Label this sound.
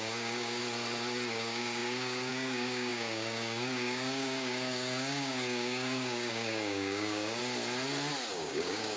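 chainsaw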